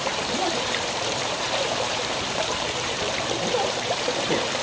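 Steady rush and splash of water from a pool waterfall spilling over a ledge into the pool.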